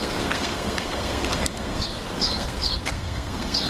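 School bus engine idling, a steady low rumble, with a few light footsteps on pavement.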